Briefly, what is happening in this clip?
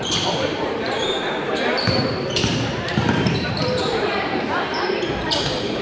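Basketball being dribbled on a hardwood gym floor, short repeated bounces, under a running mix of players' and spectators' voices echoing through the gym.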